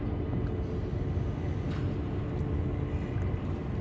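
A steady low mechanical rumble with a constant hum.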